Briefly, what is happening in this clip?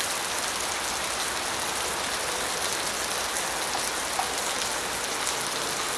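Steady rain falling on a surface, an even dense patter.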